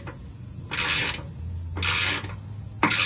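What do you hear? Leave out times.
Hand socket ratchet clicking in repeated back-and-forth strokes as it backs out a bolt on an aluminium truck skid plate.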